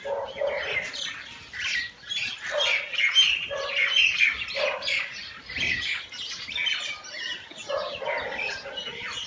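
Small birds chirping again and again in quick, high notes.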